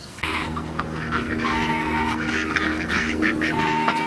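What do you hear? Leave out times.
Ducks and geese calling at a pond.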